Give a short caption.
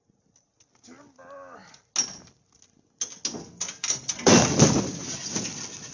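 Steel canopy frame with a torn tarp being tipped off a flatbed utility trailer. A drawn-out groaning creak comes first.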